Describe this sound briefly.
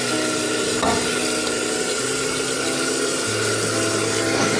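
Tomato sauce sizzling steadily in a pot as drained pasta is tipped in and stirred, with a few sharp knocks of the colander and spatula against the pot.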